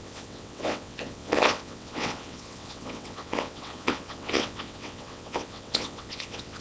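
Close-up eating sounds: chewing and biting of food, with irregular crisp crunches a few times a second, the sharpest about one and a half seconds in and again about five and a half seconds in.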